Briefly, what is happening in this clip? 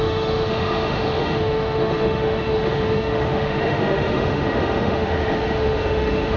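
Airbus A321neo jet engines at taxi power: a steady whine with several held tones over a rushing hiss.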